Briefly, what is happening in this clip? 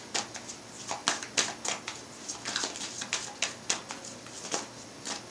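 A deck of reading cards being shuffled by hand.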